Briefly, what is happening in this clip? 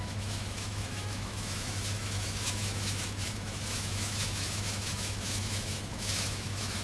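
Thin plastic carrier bag crinkling and rustling in repeated bursts as chicken pieces are tossed in flour inside it and the bag is squeezed and worked by hand. A steady low hum runs underneath.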